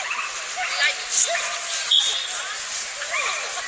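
Dogs yipping and barking in the background over distant chatter of voices, with one brief high chirp about two seconds in.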